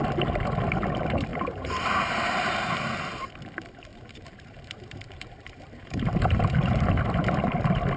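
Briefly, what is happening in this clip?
Scuba diver's exhaled bubbles gurgling from the regulator, heard underwater, in long noisy stretches with quieter pauses between breaths.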